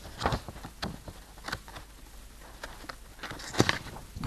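Scattered soft clicks and paper rustles as a printed service booklet is handled and its pages turned, with a sharper knock a little before the end.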